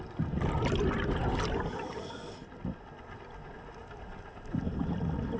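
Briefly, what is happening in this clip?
Scuba diver breathing through a regulator underwater.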